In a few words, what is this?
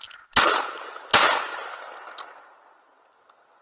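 shotgun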